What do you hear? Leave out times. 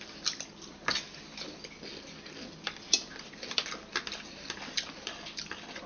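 Raw celery being bitten and chewed up close.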